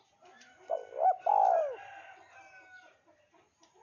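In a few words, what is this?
spotted dove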